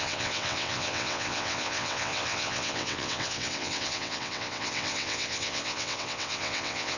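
Sandpaper rubbed by hand over a wooden knife handle in quick, even back-and-forth strokes, finish-sanding to refine the handle's shape.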